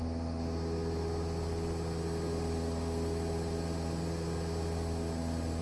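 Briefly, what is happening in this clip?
Cessna 172 Skyhawk's piston engine and propeller droning steadily at climb power just after takeoff, heard inside the cabin.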